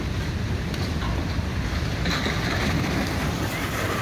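Flash flood: a torrent of muddy water and debris rushing down a street, a loud steady rumble.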